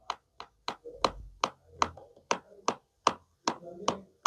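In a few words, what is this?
toy knife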